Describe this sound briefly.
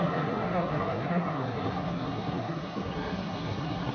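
Military jet aircraft flying high overhead, a continuous jet engine rumble and rush. It eases slowly through the pass.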